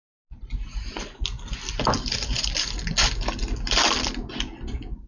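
Crinkling and tearing of a foil trading-card pack wrapper as it is ripped open, with clicks and rustles of the cards being handled. It starts about half a second in and crackles irregularly, with a few sharper rips around the middle.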